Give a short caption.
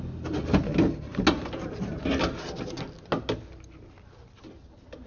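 Renault Megane power door lock assembly and its cables handled and worked out of the metal door shell: irregular plastic clicks, knocks and rattles.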